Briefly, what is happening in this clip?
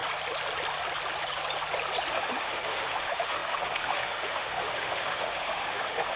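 Shallow brook babbling over rocks: a steady, even rush of flowing water.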